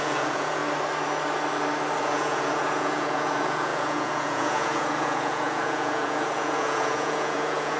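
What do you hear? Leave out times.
Taurus Striker Mini robot vacuum cleaner running on carpet: a steady motor hum with the whir of its side brushes.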